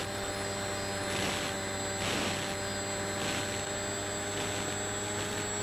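A steady electrical hum with a faint hiss, its pitch unchanging throughout.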